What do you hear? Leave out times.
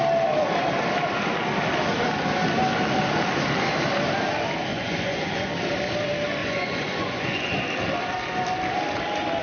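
Rink crowd and young players cheering and shouting, with many voices at once including high children's shouts, celebrating the winning goal at the final whistle.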